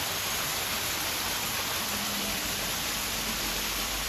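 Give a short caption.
Steady, even rush of running water, unbroken throughout.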